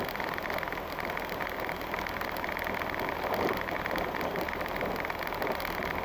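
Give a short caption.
A vehicle driving slowly over a rough dirt track, heard from inside the cab: a steady rumble of tyres and running gear with many small rattles and knocks throughout.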